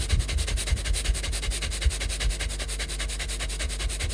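Rapid, evenly paced panting breaths of panting kapalabhati, a forceful yogic breathing exercise, with the puffs of air bumping the microphone. The panting stops abruptly near the end.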